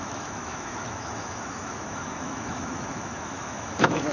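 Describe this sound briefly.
A large blue catfish thrashing and splashing at the water's surface beside a rowboat, hooked and fighting the line.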